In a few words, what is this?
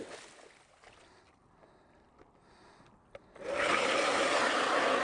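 ice auger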